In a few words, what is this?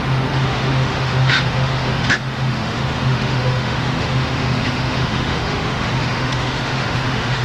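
puppy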